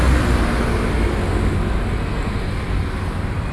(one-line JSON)
{"title": "Zhongshan N. Rd., Shilin Dist. - on the Road", "date": "2014-01-20 16:59:00", "description": "At the intersection, Traffic Sound, Ambulance sound, Binaural recordings, Zoom H4n+ Soundman OKM II", "latitude": "25.06", "longitude": "121.52", "timezone": "Asia/Taipei"}